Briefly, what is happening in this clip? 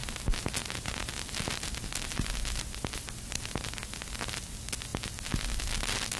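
Blank stretch of cassette tape played on a Technics RS-TR373 deck: steady tape hiss over a low hum.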